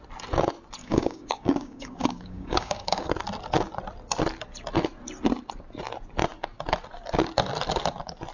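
Close-up crunching of a hard, blue-coloured frozen ice block: repeated sharp bites and cracks, several a second, with chewing of the broken pieces in between.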